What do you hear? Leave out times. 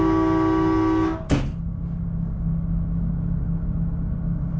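Twin diesel engines of a twin-screw motor yacht running steadily at low speed while manoeuvring out of a dock.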